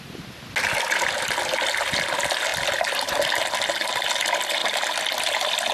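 Water pouring in a steady stream into a stainless-steel chimney water heater (samovar-style, with a central flue), splashing onto the water already inside. It starts suddenly about half a second in and cuts off abruptly about five and a half seconds in.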